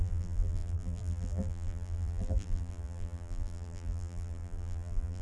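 Low rumble of wind on the microphone as a 20-inch unicycle is ridden along a dirt path, with faint ticks and crunches from the tyre rolling over grit. A faint steady hum comes in about two seconds in.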